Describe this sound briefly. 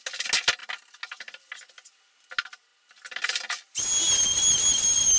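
A high-speed electric motor, a corded power tool, runs with a steady high-pitched whine over a rushing hiss.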